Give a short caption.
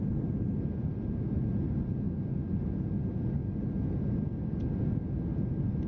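Steady cabin noise of a Boeing 767-300 climbing out after takeoff, heard from a window seat over the wing: a deep, even rush of engine and airflow noise, with a faint steady high tone above it.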